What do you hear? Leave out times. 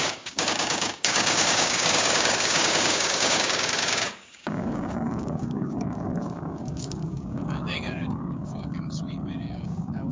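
Sustained automatic small-arms fire in a firefight, loud and dense, in several stretches broken off by abrupt cuts.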